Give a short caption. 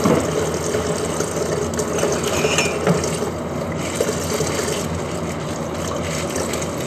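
Lidded pot of water simmering on a gas stove: bubbling liquid over a steady rush.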